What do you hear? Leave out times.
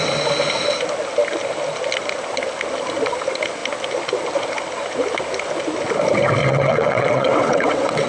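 Scuba diver breathing underwater through a regulator.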